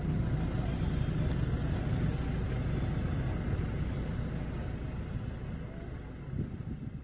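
Road and engine noise heard inside a moving car: a steady rumble that slowly fades toward the end.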